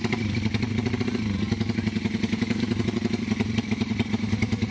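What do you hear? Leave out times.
Modified drag-race motorcycle engine running close by with a steady, fast firing beat.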